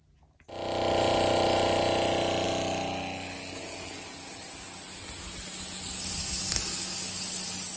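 ATV-mounted 12V sprayer running and spraying. A steady mechanical drone starts about half a second in and gives way to the hiss of liquid spraying from the nozzle. It cuts off suddenly near the end.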